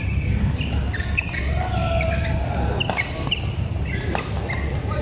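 Badminton rally: a few sharp racket strikes on the shuttlecock, with sports shoes squeaking in short chirps on the court mat.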